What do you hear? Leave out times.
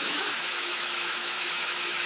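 Vertical cylinder-boring machine running, its boring bar cutting the bore of a motorcycle cylinder block. A steady motor hum with a lower tone that comes and goes, and a few sharp clicks.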